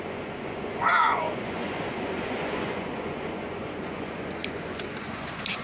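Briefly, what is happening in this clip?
Steady road and wind noise inside a moving car's cabin.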